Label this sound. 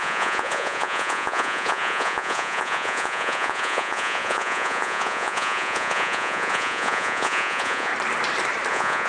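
applause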